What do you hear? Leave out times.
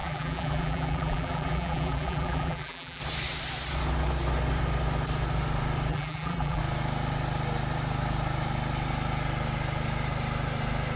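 A small petrol engine running steadily while a car tyre is inflated through an air hose at the valve.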